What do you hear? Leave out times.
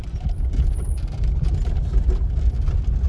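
Inside a Lada Samara rolling slowly down a rough, broken gravel track: a steady low rumble from the car and its tyres, with scattered knocks and rattles from the body and suspension on the uneven surface.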